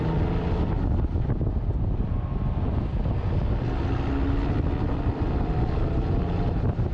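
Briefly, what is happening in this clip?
Unimog truck's diesel engine running under way, heard through its twin upright exhaust stacks. The engine note holds steady for a long stretch.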